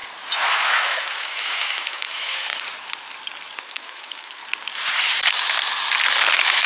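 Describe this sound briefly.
Wood fire crackling with scattered sharp pops.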